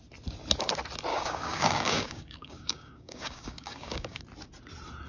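Plastic-bagged magazines being flipped through by hand in a cardboard box: irregular crinkling of the plastic sleeves and paper, with small clicks, busiest around the second second.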